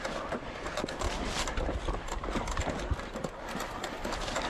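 E-mountain bike rolling over rough trail: the tyres run on the ground while the bike rattles with a fast, irregular stream of knocks and clicks over a steady low rumble.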